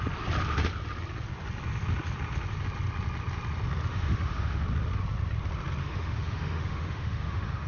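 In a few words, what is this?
motorcycle engine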